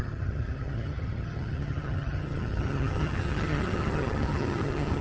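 Road traffic: a vehicle's low engine rumble with tyre noise, swelling louder about halfway through as it passes close by.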